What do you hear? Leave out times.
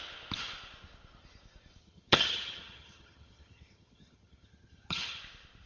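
Aerial fireworks going off.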